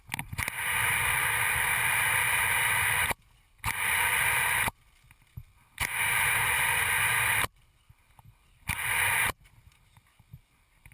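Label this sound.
garden hose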